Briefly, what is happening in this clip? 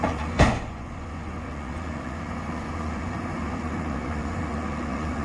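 Heavy earthmoving machinery's diesel engines running steadily.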